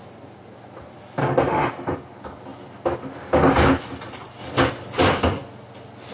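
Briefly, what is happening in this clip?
Frigidaire 30-inch induction cooktop being handled and set down into its countertop cutout: about ten short knocks and scuffs, spread unevenly, as its glass top and frame meet the counter.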